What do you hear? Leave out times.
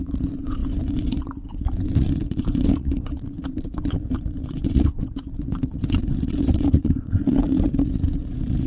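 Fingertips and long nails rubbing and scratching directly on a microphone's metal grille: a loud, dense rumble with many scattered scratchy clicks.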